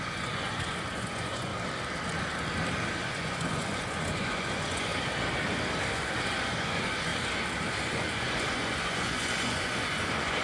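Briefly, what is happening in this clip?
Steam tank locomotive, the LNWR coal tank 0-6-2T, coming slowly along the platform, its steam hiss and running noise growing steadily louder as it nears.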